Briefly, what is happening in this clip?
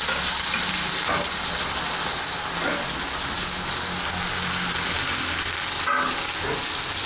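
Sliced onions sizzling steadily in hot oil in a wide metal pan, just added and starting to fry.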